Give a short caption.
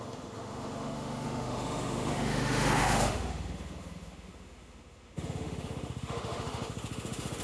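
Flathead Briggs & Stratton single-cylinder engine on a homemade belt-drive motorized bicycle, running while the bike is ridden nearby.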